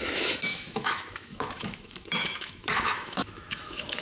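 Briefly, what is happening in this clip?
Spoons and chopsticks clinking and scraping against ceramic bowls and plates, with chewing, as several people eat soy-sauce marinated crab with rice: many short clicks scattered throughout.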